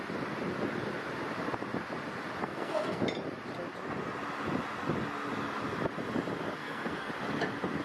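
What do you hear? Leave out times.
Metal-turning lathe running steadily.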